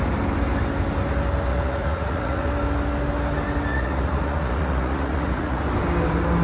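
Heavy diesel construction machinery running steadily: a low rumble with a steady hum over it, and a faint click about six and a half seconds in.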